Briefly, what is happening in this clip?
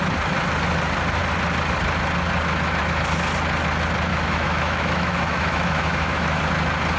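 Engine running steadily, driving the hydraulics of a McConnel Power Arm backhoe while its boom and bucket are worked.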